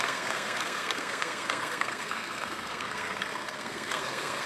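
Small Massey Ferguson tractor's engine running steadily as it drives over rough dirt, with crowd chatter mixed in.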